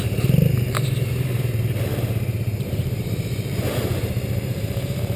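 An ATV engine idling close by, with a short rise in revs about half a second in before settling back to a steady idle.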